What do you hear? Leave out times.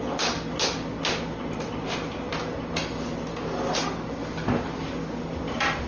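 Vinyl wrap film crackling and ticking in irregular sharp clicks as it is handled and pressed around the edge of a refrigerator door, over a steady low hum.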